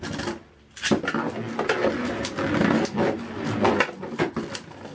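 Beyblade spinning tops in a plastic stadium. About a second in, a second top is launched with a rip-cord launcher. From then on the tops whir and scrape on the plastic with rapid clicks and clatter as they knock into each other and the stadium walls.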